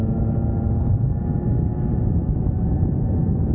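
Motorbike carrying two riders at a steady cruise: wind buffeting the microphone, with the engine running at an even, steady pitch underneath.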